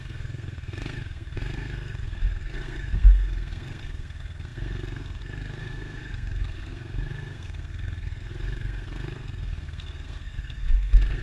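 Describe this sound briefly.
Dirt bike engine running as it rides a wooded single-track trail, rising and falling with the throttle.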